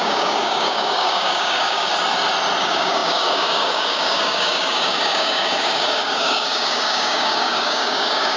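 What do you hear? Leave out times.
Turbine engine of a radio-controlled F-16 model jet running loudly on the ground, a steady jet rush with a high whine that wavers up and down in pitch.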